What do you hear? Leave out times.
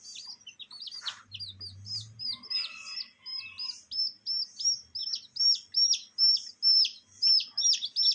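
Week-old bantam chicks peeping.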